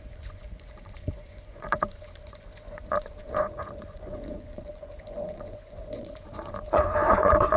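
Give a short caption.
Underwater sound during a spearfishing dive: a steady hum with many scattered sharp clicks and knocks.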